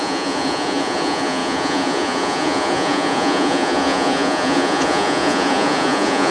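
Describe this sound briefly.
Blacksmith's forge fire burning hard under a blast of air from the blower: a steady rushing noise, growing slightly louder.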